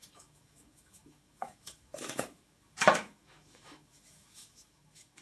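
Baked potatoes being peeled by hand in a metal tray: small crackles and rustles of the charred skin coming away, a louder rustle about two seconds in, then a single sharp knock a second later.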